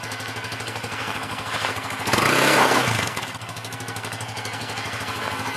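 Loncin SX2's 230 cc air-cooled single-cylinder engine idling steadily, with a quick throttle blip about two and a half seconds in that rises and falls back to idle. The engine has just been reassembled after a burnt-clutch repair.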